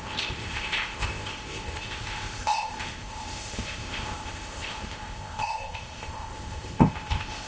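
Bedside patient monitor beeping a short single tone about every three seconds, three beeps in all, over a low room hum. A brief, sharp knock about six and a half seconds in is the loudest sound.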